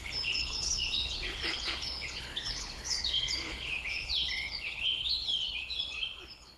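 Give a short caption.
A chorus of songbirds chirping and singing, many quick high calls overlapping, over a low steady rumble.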